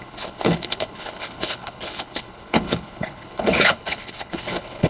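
Gloved hands handling a trading card and plastic card holders: scattered light clicks and brief scrapes of card stock and plastic, with a longer scrape about three and a half seconds in.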